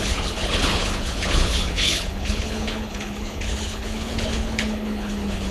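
Bus running through town, heard from inside the cabin: a steady engine drone and road rumble, its note rising a little about halfway through and dropping again near the end, with a few faint rattles.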